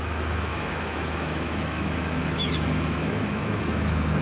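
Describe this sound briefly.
Outdoor background sound.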